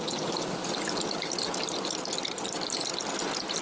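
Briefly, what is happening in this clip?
Thin trickle of water running down a layered rock face and splashing into a shallow pool among pebbles: a steady splashing and trickling with many small quick drips.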